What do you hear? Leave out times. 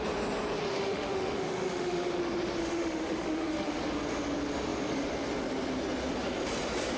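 Metro train running: first, from inside the car, steady wheel and running noise with a motor whine.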